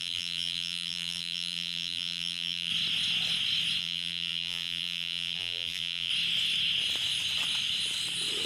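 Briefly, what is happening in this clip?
Night-time chorus of crickets or similar insects.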